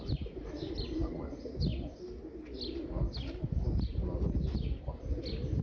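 Domestic pigeons cooing, with many short, falling high chirps repeating over the cooing and a low rumble underneath.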